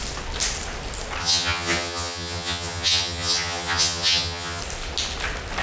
ex Soviet military base, Vogelsang - rain drops inside garage
garages near magazin bulding, rain dripping from the ceiling
(SD702, MKH8020)